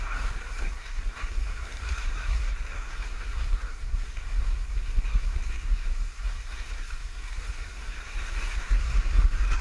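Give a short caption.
Plastic sled sliding fast over packed snow: a steady scraping rush of the hull on the snow with a heavy low rumble of wind and vibration on the camera's microphone.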